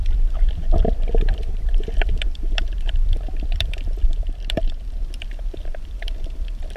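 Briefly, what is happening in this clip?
Underwater sound heard through a camera held below the surface: a muffled low rumble and swirling water movement that swells and eases, with many faint scattered clicks and crackles.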